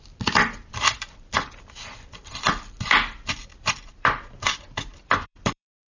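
Kitchen knife shredding cabbage on a plastic cutting board: a run of sharp, uneven chops of the blade onto the board, about two a second, stopping shortly before the end.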